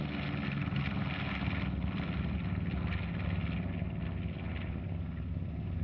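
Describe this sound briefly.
North American B-25 Mitchell's twin Wright R-2600 radial engines running at high power as the bomber lifts off and climbs past.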